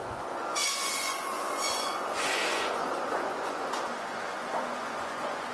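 Rip saw of a steam-powered sawmill cutting a board to width: a high-pitched screech of about two seconds, starting about half a second in, over the steady rumble and clatter of the mill machinery.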